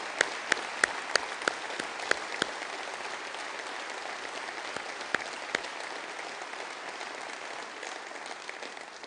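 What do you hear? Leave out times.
A large audience applauding steadily.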